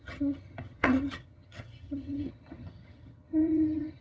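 Kitchen knife cutting raw turnips on a cutting board: several sharp knocks of the blade on the board in the first two seconds, with short low pitched hums between them, the longest near the end.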